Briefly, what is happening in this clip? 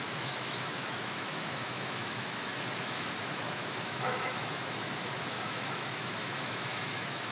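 Steady outdoor ambient noise.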